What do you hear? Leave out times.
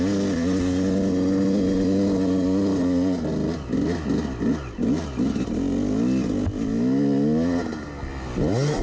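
Yamaha YZ250X single-cylinder two-stroke dirt bike engine being ridden hard, revving up and falling back over and over with the throttle and gear changes.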